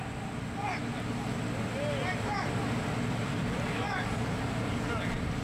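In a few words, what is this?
shouting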